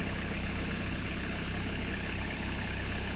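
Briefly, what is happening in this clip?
Homemade tractor's engine running steadily while it powers a hydraulic log splitter. The engine note shifts several times as the splitter's ram is worked, with a faint high whine at times.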